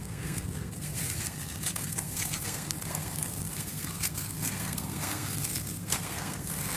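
Dry sand-cement lumps crushed and crumbled in bare hands: a dense, gritty crackle of breaking grains, with many small sharp cracks.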